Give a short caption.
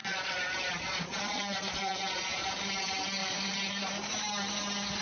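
Electric cast saw running as it cuts through a fibreglass leg cast, a steady motor whine whose pitch wavers as the blade is pressed into the cast.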